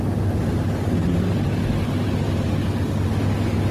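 Steady low hum with an even hiss from the shop's refrigerated display counter and air conditioning: indoor room tone.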